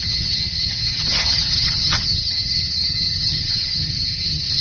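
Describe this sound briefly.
Forest insects keeping up a steady, high-pitched drone.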